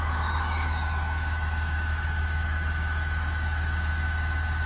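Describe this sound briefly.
Electric heat gun blowing hot air with a steady high whine and hiss as it shrinks waterproof heat-shrink connectors on a wiring harness. Under it runs a steady low rumble.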